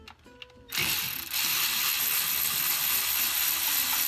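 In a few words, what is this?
cordless ratchet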